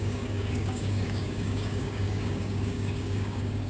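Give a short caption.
Steady low machine hum running throughout, with a few faint light taps.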